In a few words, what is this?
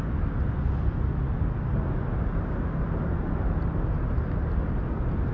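traffic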